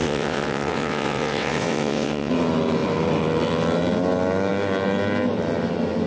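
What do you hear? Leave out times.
Several tuned four-stroke underbone racing motorcycles of up to 150 cc revving hard, their engine notes overlapping and rising and falling as they go through the gears and pass.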